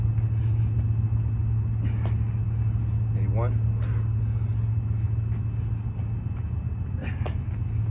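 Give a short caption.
Burpee reps on a mat over concrete.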